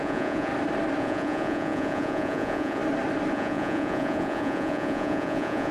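Brown & Sharpe No. 2 Plain milling machine running steadily with its spindle turning, a continuous mechanical hum with a few held tones.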